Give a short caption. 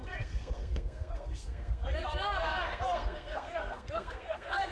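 Voices shouting and calling across a football pitch during play, in bursts, over a steady low rumble, with a few sharp knocks.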